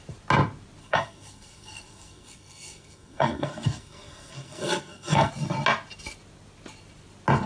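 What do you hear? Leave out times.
Wooden cutting board being handled and set down on a kitchen countertop: scattered sharp knocks of wood on the counter.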